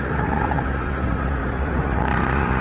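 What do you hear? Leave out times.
Puch two-stroke moped engine running under way.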